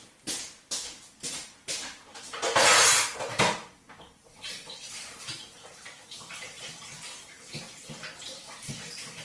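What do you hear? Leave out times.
Dishes and cutlery clinking and knocking as they are put into a kitchen sink.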